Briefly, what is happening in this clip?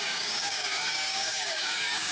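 Angle grinder grinding a knife blank cut from a brake disc, running continuously with a high whine that wavers as the disc bears on the metal.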